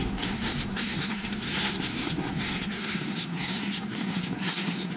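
Footsteps crunching along a dirt trail strewn with dry fallen leaves and grass, about two steps a second.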